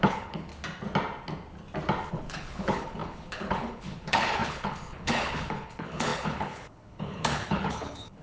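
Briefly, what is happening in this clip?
Beverly throatless hand shear cutting stainless steel sheet into spatula blanks: an irregular run of crunching snips.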